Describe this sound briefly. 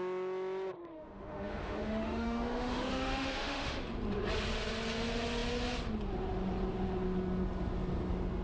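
Ferrari 360's V8 engine accelerating.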